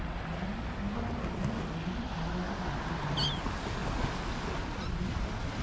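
Sea surf washing on a sandy beach, a steady rushing noise with some wind. A brief high chirp comes about three and a half seconds in.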